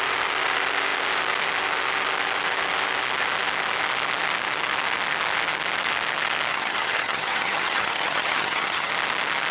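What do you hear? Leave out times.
Radio-controlled FPV plane in flight: a steady rushing noise of airflow and propeller.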